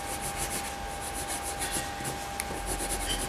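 Pencil scratching on drawing paper in quick, short, repeated strokes as an eye is shaded in.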